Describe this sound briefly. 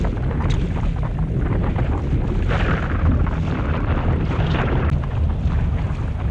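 Strong wind buffeting the microphone, with choppy water slapping and splashing against the bow of a small boat.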